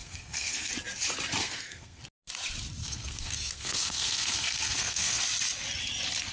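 Radish leaves and stalks rustling and crackling close up as radishes are pulled from the soil by hand, with scattered sharp snaps and clicks. The sound cuts out briefly about two seconds in.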